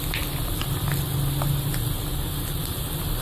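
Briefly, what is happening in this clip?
Spiced krengsengan sauce simmering in a pan, bubbling and popping softly.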